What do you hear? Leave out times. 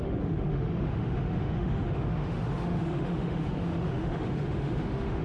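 Automatic tunnel car wash heard from inside the car.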